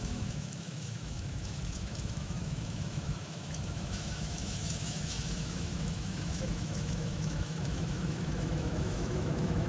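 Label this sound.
sizzling meat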